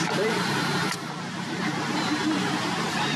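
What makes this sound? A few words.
monkey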